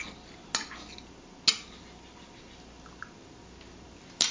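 Metal fork clinking against a plate while cutting a fried egg: three sharp clinks about a second apart, then two quick clinks close together near the end.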